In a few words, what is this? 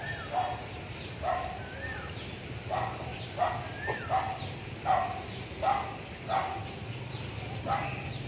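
insects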